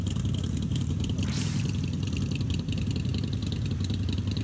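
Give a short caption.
Several motorcycle engines idling and pulling away one after another, a steady low engine drone.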